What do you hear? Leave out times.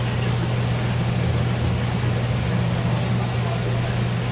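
Steady low mechanical hum with an even hiss over it, unchanging throughout.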